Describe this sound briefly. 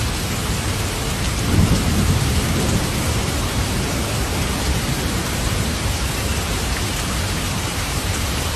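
Steady heavy rain falling.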